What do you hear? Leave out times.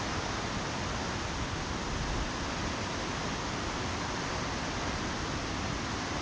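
Steady, unbroken rushing of a waterfall and its beck running high after heavy rain.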